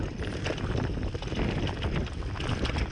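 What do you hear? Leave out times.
Gravel bike ridden fast over a rough dirt trail, heard from the bike.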